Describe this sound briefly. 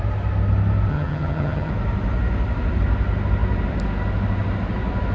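Class 66 diesel locomotive's two-stroke V12 engine running as it approaches, a deep hum with a steady higher drone, growing gradually louder.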